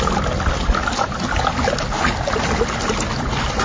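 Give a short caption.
Water churning and trickling in the motor well of an inflatable boat as a 12V electric trolling motor's propeller turns, with a steady wash of water along the hull.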